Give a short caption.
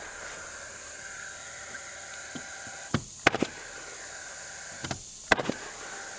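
Nail gun firing nails into plywood roof decking.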